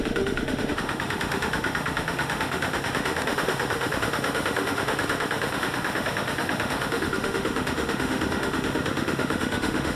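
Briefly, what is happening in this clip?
Kubota single-cylinder diesel engine of a two-wheel walking tractor running steadily under load as it drags a plow through wet paddy mud, with a fast even firing beat.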